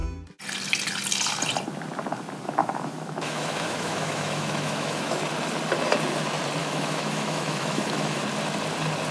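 Minced meat and onion sizzling as they fry in oil in a pan, a steady hiss with scattered small crackles.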